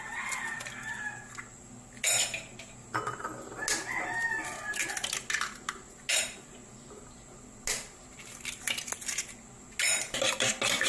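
Eggs cracked one at a time on the rim of a bowl: four sharp knocks a second or two apart. Near the end a silicone whisk starts beating the eggs in the bowl, a quick run of clicks.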